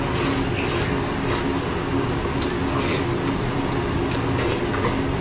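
Close-up wet chewing and mouth smacking while eating soft braised pork belly and rice: several short squelchy smacks over a steady low background hum.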